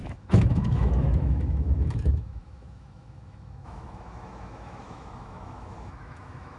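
Wind buffeting the microphone for about two seconds, then cutting off suddenly to a faint, steady outdoor background.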